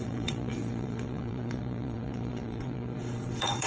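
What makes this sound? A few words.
dishes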